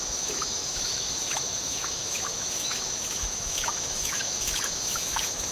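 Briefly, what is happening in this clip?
A steady high-pitched insect chorus.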